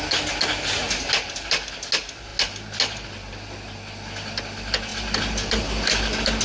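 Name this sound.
hand tools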